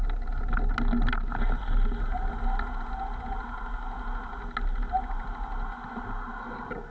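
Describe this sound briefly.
Mountain bike rolling over a rough dirt track, heard from a camera on the bike: frequent knocks and rattles over the bumps with a steady low wind rumble on the microphone.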